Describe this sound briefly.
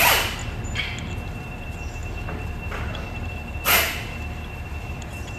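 Threaded studs being slid one at a time through the bolt holes of a two-stage cycloidal pinwheel reducer housing, metal on metal.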